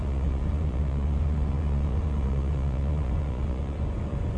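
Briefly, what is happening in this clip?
Tractor-trailer's diesel engine and road noise heard inside the cab while driving, a steady low drone.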